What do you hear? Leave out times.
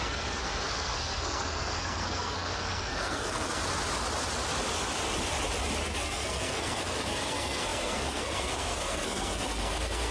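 River water rushing and churning white through a narrow concrete-lined channel: a steady, unbroken rush of flowing water.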